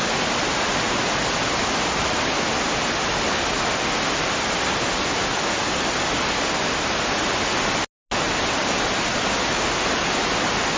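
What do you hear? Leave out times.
Steady rushing-water noise, like a waterfall, running unchanged as a background track.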